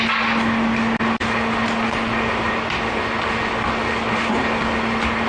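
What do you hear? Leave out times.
A large mass of dumpling dough being kneaded and pressed by hand on a wooden table: irregular short knocks and thumps.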